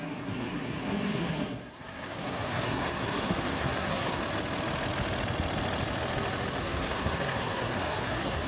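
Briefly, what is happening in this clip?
A Cummins six-cylinder diesel bus engine idling steadily.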